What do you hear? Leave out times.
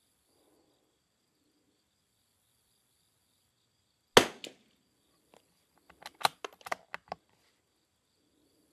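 CZ455 Varmint .22 rimfire rifle firing RWS R50 ammunition from the bench.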